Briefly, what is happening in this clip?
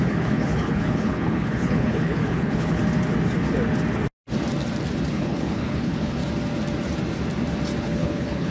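Steady cabin noise of an Embraer E195-E2 airliner in flight: a broad rumble of airflow and its Pratt & Whitney PW1900G geared turbofan engines.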